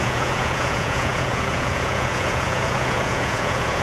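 Diesel semi-truck engines idling: a steady low drone with a constant hum.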